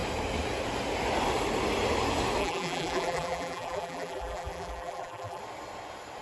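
A Class 142 Pacer diesel multiple unit passing through the station without stopping. Engine and wheel-on-rail rumble swells to a peak about one to two seconds in, then fades steadily as the train pulls away.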